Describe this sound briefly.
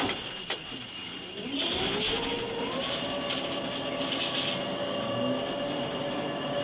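RDK-200 grab crane's drive machinery: a run of clicks and knocks.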